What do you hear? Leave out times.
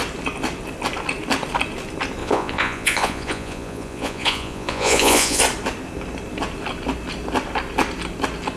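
Person eating noodles and stir-fried webfoot octopus and pork belly.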